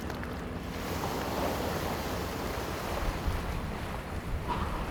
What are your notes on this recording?
Small port, Traffic Sound, Sound tide, Zoom H2n MS +XY